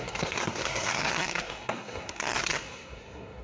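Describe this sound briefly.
A fireworks display sets off a dense, rapid barrage of bangs and crackling.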